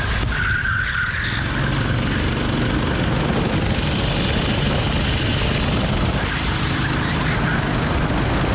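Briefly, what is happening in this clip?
Rental kart engine running hard through a racing lap, recorded onboard.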